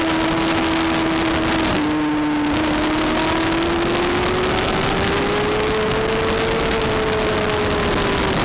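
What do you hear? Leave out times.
Yamaha FZR400 inline-four engine running hard at high revs, heard onboard with wind rushing over the microphone. Its pitch slowly climbs and falls through the corners.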